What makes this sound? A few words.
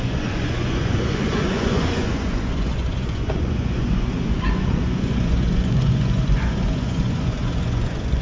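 wind noise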